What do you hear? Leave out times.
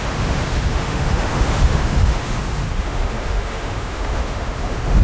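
Wind buffeting the microphone with a heavy low rumble, and water rushing along the hull of a sailboat under way.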